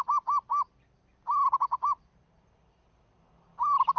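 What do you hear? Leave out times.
Zebra dove singing.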